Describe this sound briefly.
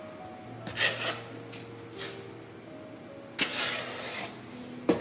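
A wooden spatula scraping under shaped rye bread rounds on a flour-dusted counter and sliding them onto a parchment-lined baking tray: about five short scrapes and rustles.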